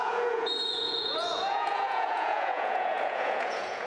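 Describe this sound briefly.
A basketball being dribbled on a hardwood court, with sneakers squeaking on the floor as players cut and move.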